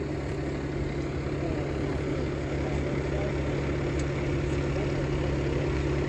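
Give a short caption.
Conveyor concrete truck's diesel engine running steadily, with a low even hum, while the truck's telescopic belt conveyor extends.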